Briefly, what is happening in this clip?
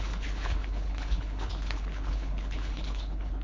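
Clear plastic packaging bag crinkling and crackling as it is handled, cut and pulled open, with many small irregular crackles.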